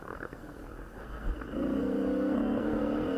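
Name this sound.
motorcycle engine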